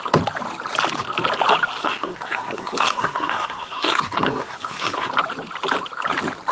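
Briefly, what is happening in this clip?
Water lapping and splashing against a kayak's hull as it is paddled across a lake: a steady wash with frequent small, irregular splashes.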